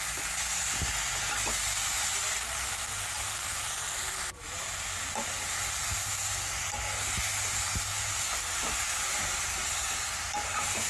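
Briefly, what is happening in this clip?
Chicken, potatoes and onions sizzling as they dry-roast in a non-stick wok with no oil or water, while a steel spatula stirs them, scraping and clicking against the pan. The hiss is steady, broken by many small clicks.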